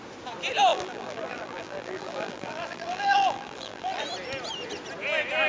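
Voices talking and calling out, with two louder calls about one second and about three seconds in.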